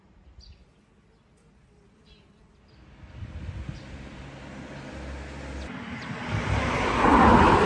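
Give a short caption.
Insects buzzing steadily among the flowering plants.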